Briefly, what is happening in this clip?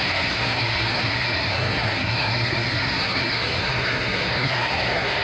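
Double-stack intermodal freight cars rolling past on the rails: a steady rumble and rush of steel wheels on track.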